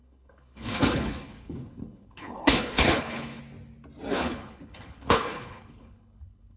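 Heavy bench vise being handled on a steel table top: a scrape, then several loud metal-on-metal clunks as it is tipped over and set down. The sharpest knocks come about two and five seconds in.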